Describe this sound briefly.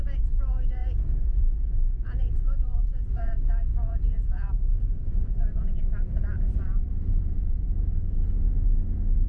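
Steady low road and engine rumble inside a moving motorhome's cab. An intermittent voice comes and goes over it.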